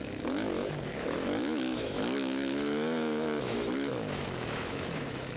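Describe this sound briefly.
Dirt bike's engine heard close up from a camera on the bike, revving up and down again and again as it rides through deep sand.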